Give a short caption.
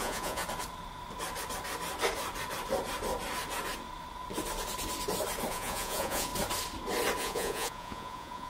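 Soft pastel rubbed and blended by hand across textured pastel paper.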